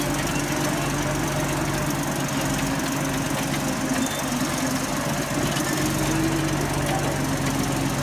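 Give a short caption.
Crawler bulldozer's diesel engine running steadily under load as the blade pushes a mound of soil.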